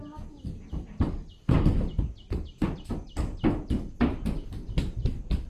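Footsteps thudding on the wooden floorboards of a raised timber house as a small child runs across it: a quick, uneven series of knocks that gets louder about one and a half seconds in.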